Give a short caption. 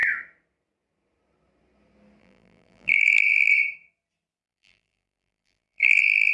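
Black-capped lory (Lorius lory) calling.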